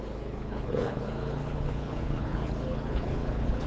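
Steady low hum of a running engine, with faint voices in the background.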